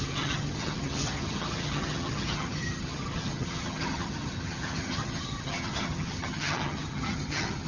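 A train rolling past at steady loudness, with a continuous rumble of the wagons and the clatter of wheels over rail joints.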